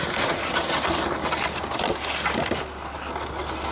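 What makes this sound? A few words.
vehicle engine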